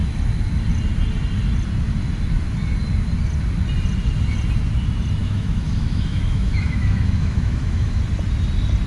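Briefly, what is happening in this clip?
Wind buffeting the microphone as a steady low rumble, with short high chirps here and there.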